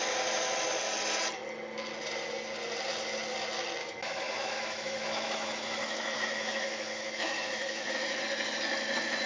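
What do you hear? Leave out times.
Bandsaw running steadily, its blade cutting a curve through thick pine boards: a held machine hum under the hiss of the cut.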